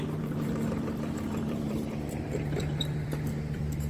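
Kubota mini excavator's diesel engine running steadily at close range, a low even hum; a higher steady tone above it drops out about halfway through.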